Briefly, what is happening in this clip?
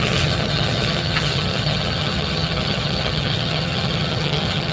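Computerised German equatorial telescope mount slewing under its motors on a go-to toward a star, a steady high-pitched motor whir.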